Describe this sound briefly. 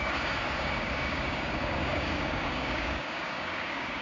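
Airbus A319's twin CFM56 turbofan engines spooling up.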